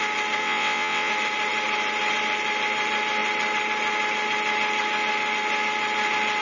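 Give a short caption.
Homemade 4-axis CNC machine's spindle running with an end mill cutting a rotating wooden sphere: a steady whine over the hiss of the cut.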